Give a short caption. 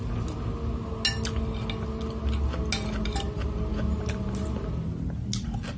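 Metal spoon and fork clinking and scraping against a glass bowl of meatball soup, in many short separate clicks, with some chewing in between.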